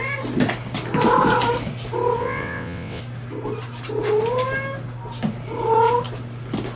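Bengal kittens meowing, a string of about seven short calls that rise and fall in pitch, the loudest about a second in.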